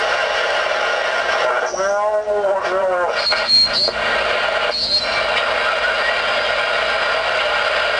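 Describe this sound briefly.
Ranger RCI-69FFC4 10-meter transceiver's speaker giving steady band static as the receiver is tuned across the band.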